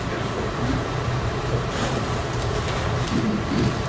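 Steady low hum and hiss of room background noise, with faint voices briefly near the end.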